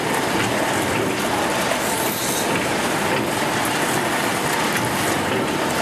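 Rotary die-cutting machine for corrugated board, with its chain feeder, running with a steady, dense mechanical rattle.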